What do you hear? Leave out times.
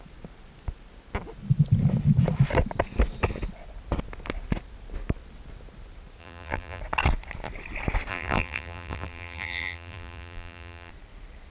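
Muffled water movement heard through a waterproof camera housing held underwater and brought up to the surface.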